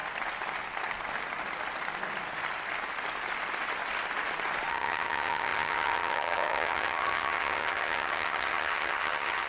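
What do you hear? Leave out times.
Large audience applauding after a choral piece ends.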